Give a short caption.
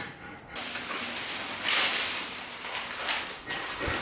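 A metal spoon clinks and scrapes against a steel mixing bowl a few times as diced sweet potato and red beans are stirred.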